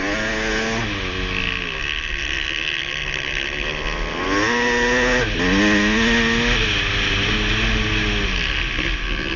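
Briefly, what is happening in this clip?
Kawasaki KX500's two-stroke single-cylinder engine revving hard, its pitch rising and falling again and again as the rider accelerates, shifts and backs off around the ice track, heard from on board the bike.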